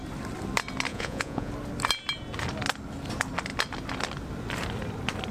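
Irregular light clicks and knocks of garae-tteok rice cake sticks and grilling stones as the sticks are laid and turned by hand on a pan of heated stones, over a steady low background hum.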